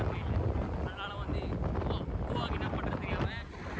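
Wind buffeting the microphone while riding on a moving motorbike, a heavy, constant low rumble, with bits of talking over it.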